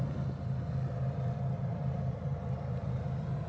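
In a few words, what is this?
diesel locomotive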